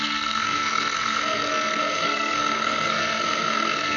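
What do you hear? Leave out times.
Benchtop milling machine running.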